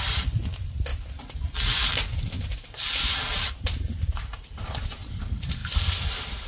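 Knife blade being sharpened against an abrasive in a series of hissing, rasping strokes with short pauses between.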